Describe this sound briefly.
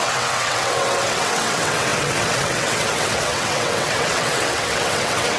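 Cordless reciprocating saw cutting through white PVC drain pipe.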